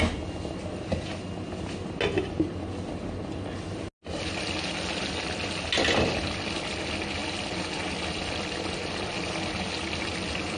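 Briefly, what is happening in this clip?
A spoon stirring chole and soya chunks in a frying pan, with repeated scrapes and knocks against the pan, over a steady sizzle of the simmering curry.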